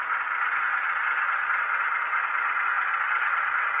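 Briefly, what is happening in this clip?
Model Ruston 48DS diesel shunter's DCC sound decoder playing its diesel engine sound through the small onboard speaker as the locomotive runs, a steady, even running sound.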